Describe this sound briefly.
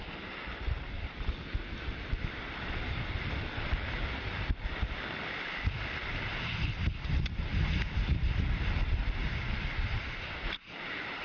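Wind buffeting a helmet-mounted GoPro on a skier at downhill racing speed, a loud rumbling rush over the hiss of skis on hard snow. The noise drops out sharply for a moment a few times.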